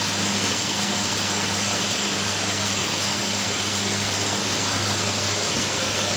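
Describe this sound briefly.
A 15 MW condensing steam turbine-generator running: a loud, steady rushing hiss over a constant low hum.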